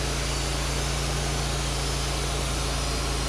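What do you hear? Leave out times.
Wood-Mizer LT40 portable band sawmill cutting a debarked ash log: the engine runs steadily under load while the band blade saws through the wood, an even sawing hiss over the engine note.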